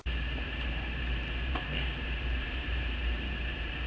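An abrupt cut in the recording about a quarter second in, then a steady low hum with a hiss above it.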